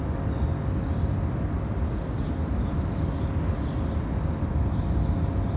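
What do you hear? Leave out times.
Outdoor background noise: a steady low rumble with a faint steady hum, and many faint, short, high chirps scattered throughout.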